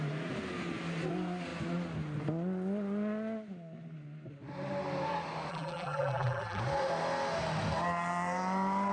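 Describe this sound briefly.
Rally cars driven hard one after another on a tarmac stage. Their engines rev high and drop back with each gear change and each lift off the throttle.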